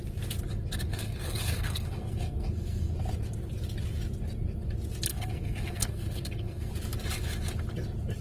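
Mukbang eating sounds: chewing, and a plastic fork scraping and clicking against a paper food tray of poutine, in short irregular strokes. A steady low hum runs underneath.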